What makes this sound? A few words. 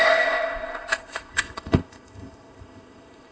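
gunshot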